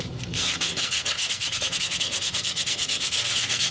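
Sandpaper rubbed by hand, without a block, over the steel of a car's engine bay: fast, even back-and-forth scratching strokes, about ten a second, starting about half a second in. The sanding is scuffing and smoothing the welded and ground areas before paint.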